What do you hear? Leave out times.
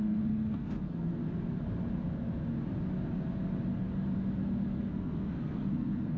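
Turbocharged 1.5-litre four-cylinder of a tuned Honda Civic with a catless downpipe, pulling hard at full throttle, heard from inside the cabin.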